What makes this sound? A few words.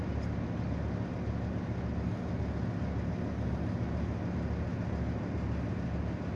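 boat engine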